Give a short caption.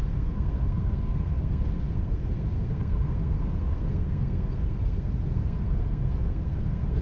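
Airliner cabin noise in an Airbus A350 on final approach: a steady low rumble of engines and airflow.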